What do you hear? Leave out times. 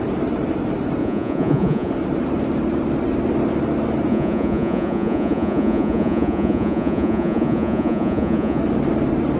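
A car being driven, heard from inside the cabin: a steady engine hum over tyre and road noise.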